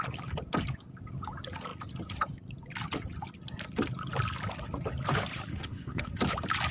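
Choppy lake water lapping and splashing against the side of a small wooden boat, with scattered short knocks and splashes.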